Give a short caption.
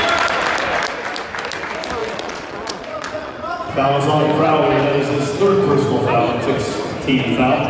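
Basketball game in a gym: crowd voices and a basketball bouncing on the hardwood court.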